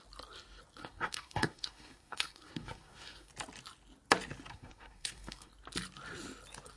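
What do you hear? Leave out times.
Close-miked chewing and crunching of a horseshoe crab egg salad with shredded raw mango, carrot and cabbage.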